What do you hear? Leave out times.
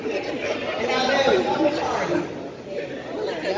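Crowd chatter: many guests talking at once in overlapping conversation, with no single voice standing out.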